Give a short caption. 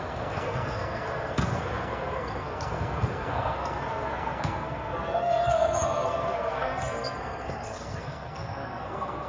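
Indoor volleyball gym ambience: a continuous mix of many players' voices calling across several courts, echoing in the large hall. Sharp smacks of volleyballs being hit stand out a few times.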